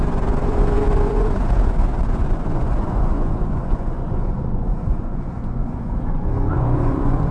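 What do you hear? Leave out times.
Chevrolet Camaro ZL1 1LE's supercharged 6.2-litre V8 driven hard around a race track, with heavy wind and tyre noise.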